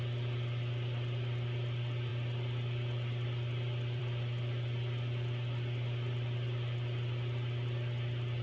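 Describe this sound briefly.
Steady hiss of a glassblowing bench torch flame over a constant low hum, with no change throughout.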